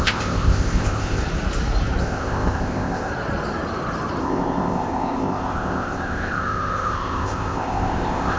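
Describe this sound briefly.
City street traffic.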